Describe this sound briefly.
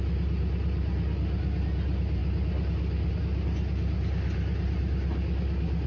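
Passenger train rolling slowly past, with a steady, loud low diesel engine drone throughout.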